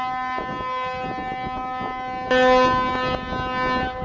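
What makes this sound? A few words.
ship horn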